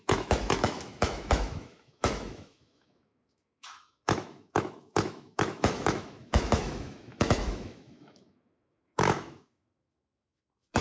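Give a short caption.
Consumer firework cake, a 23-shot Pyro Hero repeater, firing.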